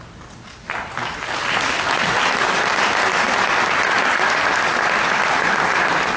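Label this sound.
audience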